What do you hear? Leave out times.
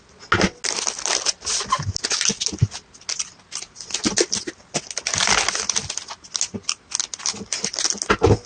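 Plastic snack wrappers crinkling and rustling as they are handled and pressed into place, with scattered small clicks and taps.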